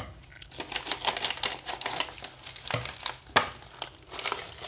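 A foil-lined plastic snack pouch crackling and crinkling as it is handled and torn open by hand. It gives a run of irregular sharp clicks, the loudest snap about three and a half seconds in.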